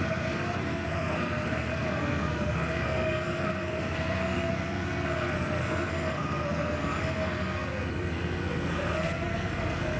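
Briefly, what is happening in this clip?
Heavy construction machinery running, the drilling rig and wheeled excavator on a bored-pile job.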